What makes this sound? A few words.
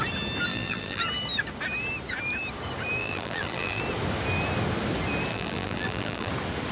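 wind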